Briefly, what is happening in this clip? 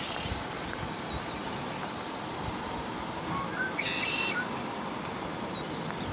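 Birds chirping faintly.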